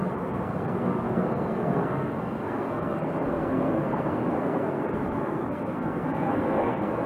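Jet airliner flying overhead, a steady rushing engine noise that swells slightly near the end.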